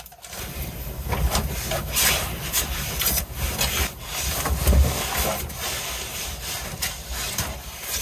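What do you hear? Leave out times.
Camping gear being handled in a pickup truck bed: fabric and bedding rustling, with scattered knocks and clicks of things being moved and set down.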